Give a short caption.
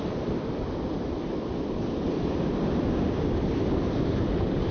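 Heavy surf breaking and washing up a sandy beach, with wind buffeting the microphone.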